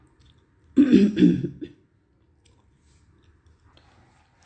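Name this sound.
clay eating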